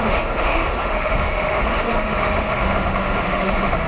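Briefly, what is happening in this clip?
Nitro glow-plug engine of an HPI Savage XL RC monster truck, heard from on board.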